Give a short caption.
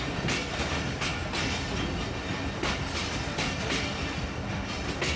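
Passenger train running at speed, heard from an open coach doorway: a steady rumble with wheels clattering over the rails.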